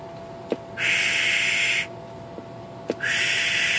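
Two bursts of steady hiss, each about a second long and each led by a sharp click, while the CB radio is keyed into the power meter.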